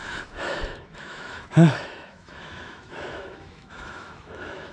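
A mountain biker breathing hard and rhythmically while riding, a steady series of heavy breaths, with one short voiced grunt about two seconds in.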